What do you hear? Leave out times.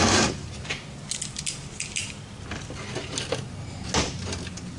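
Steel angle iron clanking and sliding on a steel workbench as two pieces are laid together and clamped with locking pliers.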